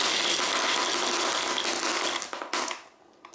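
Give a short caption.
Dozens of small plastic balls rolling and clattering down wooden marble-run tracks and through the wooden Cuboro blocks, a loud continuous rattle.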